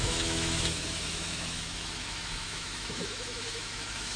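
Bacon strips frying in a stainless steel skillet, a steady sizzle, with a brief tap about three seconds in.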